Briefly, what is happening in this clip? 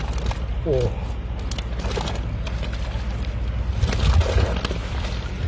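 River water sloshing and splashing around a wading angler's legs and a large fish he is holding. The noise swells and fades over the span, with faint indistinct voices at times.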